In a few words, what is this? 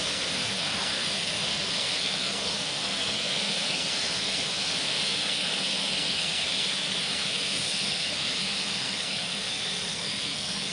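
steam locomotive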